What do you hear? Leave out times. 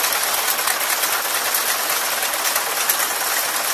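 Vintage tractor engine running steadily at idle, a fast even mechanical clatter.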